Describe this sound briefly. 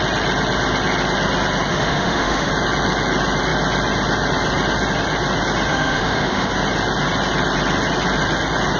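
Tractor engine running steadily at an even pitch and level throughout.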